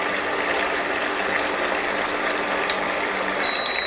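Bottle gourd curry bubbling and simmering in a steel kadhai, a steady wet crackle over a low hum. About three and a half seconds in, the hum stops and a thin high-pitched tone begins.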